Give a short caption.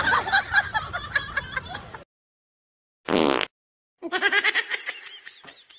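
A person giggling and laughing in quick repeated bursts, broken by short silences.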